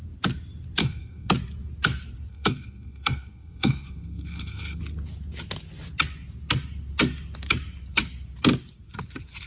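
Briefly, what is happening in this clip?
Hatchet chopping a wooden stick braced against a log.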